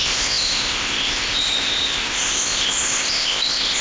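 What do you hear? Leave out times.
Birds chirping and calling over and over, with a faint steady hiss underneath.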